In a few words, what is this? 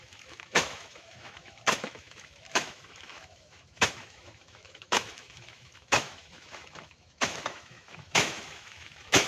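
machete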